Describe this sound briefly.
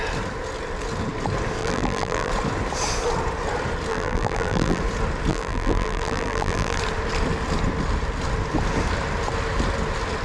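Wind buffeting the microphone of a handlebar camera on a moving bicycle, with a steady hum underneath.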